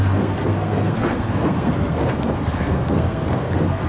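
Steady low hum in a car cabin, with faint scattered knocks and creaks as a suction-cup vacuum camera mount is tugged hard; the suction holds.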